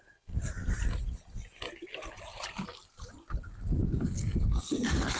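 A blue catfish being landed: water splashing and the landing net with the fish in it hauled over the side into the boat, with wind rumbling on the microphone. There is a louder clatter near the end as the net comes aboard.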